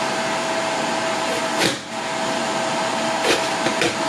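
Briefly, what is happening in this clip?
Steady whirring of a De'Longhi Multifry's hot-air fan, with a faint steady tone in it. Four sharp clacks from the Nicer Dicer lid being pressed down through the dicing insert break in.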